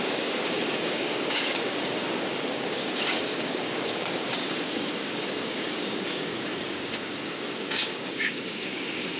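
Steady outdoor hiss with a few sharp, light clicks as the cut glass plug and tape are worked free of the freshly drilled hole in the aquarium glass; the drill is not running.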